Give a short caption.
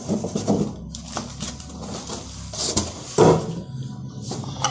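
Microwave accessories being handled: a string of light knocks, clinks and rustles.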